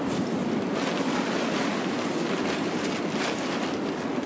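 Plastic tarp rustling and crinkling steadily as it is pulled and draped over a rope ridge line, with a few faint crackles.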